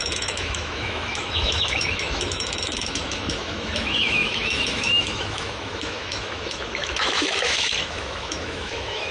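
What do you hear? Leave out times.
Spinning reel being wound in, giving a run of irregular mechanical clicks.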